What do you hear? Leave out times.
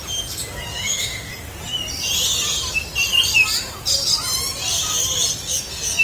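A steady background hum.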